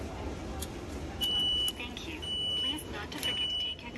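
Subway ticket vending machine beeping three times, about a second apart, each a steady high half-second tone, while it issues the tickets.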